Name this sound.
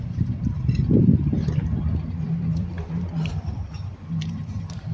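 vehicle engine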